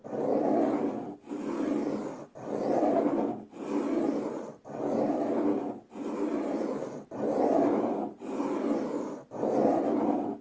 recording made while making drawing number 16 pen on paper